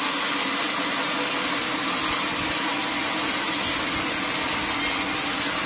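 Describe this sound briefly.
Band sawmill running, its blade sawing lengthwise through a teak log with a loud, steady mechanical drone.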